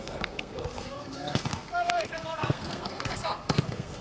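Footballers shouting and calling to one another during play, with several sharp thuds of the ball being kicked, more of them near the end.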